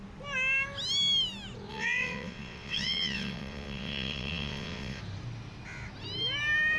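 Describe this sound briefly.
Young kittens meowing.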